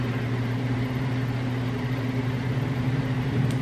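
Steady room tone: a low electrical-sounding hum with a soft hiss, with a couple of faint clicks near the end.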